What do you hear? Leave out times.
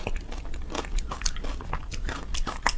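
Close-miked chewing and crunching of frozen matcha ice, a dense run of sharp crackles and crunches with no pause.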